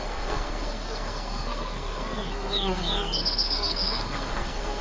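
Biting flies buzzing around a carcass, a steady drone with a few short high chirps about halfway through.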